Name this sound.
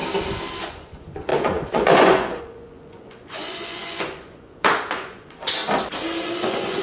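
cordless drill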